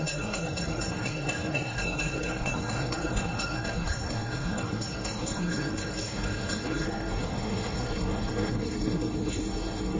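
GMD FP-9 diesel locomotive's 16-cylinder engine running as it pulls past and away. A fast, even ringing of about four strokes a second carries over the engine and fades out about seven seconds in, leaving a rougher rumble.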